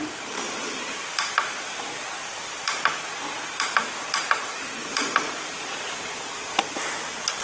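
Small plastic push buttons on AOMWAY Commander FPV goggles clicking as they are pressed and released, five quick press-and-release pairs followed by two single clicks near the end, while the display is switched between 16:9 and 4:3.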